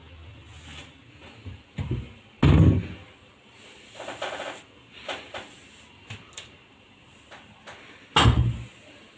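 Kitchen cupboard being handled: a loud thump about two and a half seconds in, a few light clicks and rattles, then the cupboard door thudding shut near the end.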